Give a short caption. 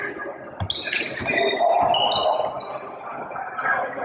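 Basketball game sounds: sneakers squeaking in short high chirps on a hardwood gym floor, and a basketball bouncing with a few dull thuds.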